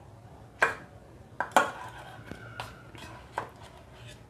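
A metal spoon clinking against steel plates and bowls: half a dozen sharp clinks, and the loudest, about two seconds in, rings on for about a second.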